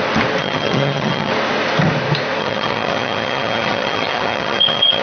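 Two short high beeps from a handheld infrared thermometer gun taking a reading, about four and a half seconds in. Under them is a steady background hum, and a few clicks and knocks of handling come in the first half.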